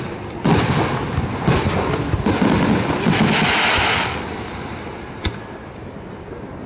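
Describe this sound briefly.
Aerial firework shells launching and bursting in a long series of sharp bangs.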